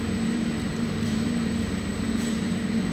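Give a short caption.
Rice-noodle sheet steaming machine running: a steady hum with an even low rumble from its motor and belt-driven conveyor.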